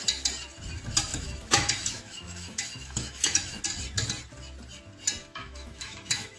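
A utensil stirring and scraping in a pan on the hob, with frequent sharp clinks against the pan and some sizzling.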